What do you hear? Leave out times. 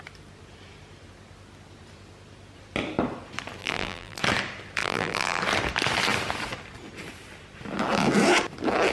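Cardboard packaging and paper wrapping being handled: a box sliding and scraping, paper rustling and crinkling in quick, irregular bursts.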